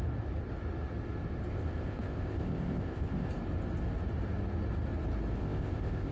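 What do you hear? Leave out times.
Route bus engine and road noise heard from inside the cabin: a steady low rumble with a faint steady high whine.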